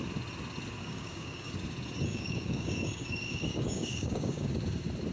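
Waratah electric double-deck train pulling out of the platform close by: rumble of wheels on rail with a steady electric whine, getting louder about halfway through as higher whining tones join in.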